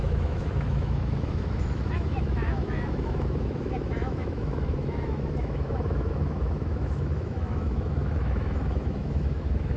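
A steady low mechanical drone, with faint voices in the background.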